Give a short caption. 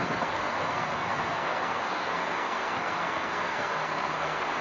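Steady outdoor rush of wind through leaves, in several cut segments.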